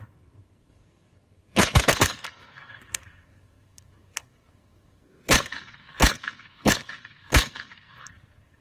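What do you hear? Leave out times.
Suppressed Mark 18 5.56 carbine with a Claymore suppressor mounted on a standard muzzle brake, fired in short strings of two to five shots with pauses between. Each shot is a sharp report with a short echo trailing it.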